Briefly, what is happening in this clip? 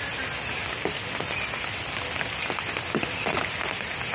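Rain falling on wet foliage: many sharp, close drop hits tick over a steady hiss.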